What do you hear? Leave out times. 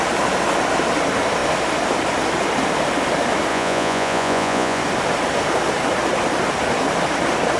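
Small waterfall's steady rush of falling water, an even splashing noise that does not change.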